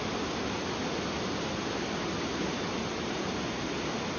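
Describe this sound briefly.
Rhine Falls: the river Rhine pouring over the falls and through white-water rapids, a loud, steady rush of water.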